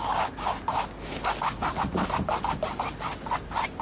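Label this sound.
paintbrush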